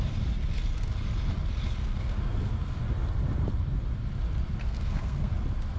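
Wind buffeting the microphone of a camera on a moving bicycle: a steady low rumble.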